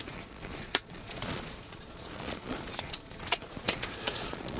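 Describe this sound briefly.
Scattered light clicks, taps and rustling of hands-on food preparation.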